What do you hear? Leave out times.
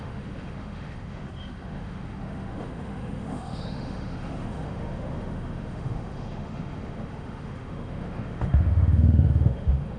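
Outdoor street ambience on a riverside walkway: a steady low rumble of traffic and wind, with faint distant voices.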